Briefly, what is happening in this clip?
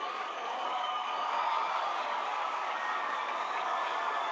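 Large rally crowd cheering and shouting in response to a speech.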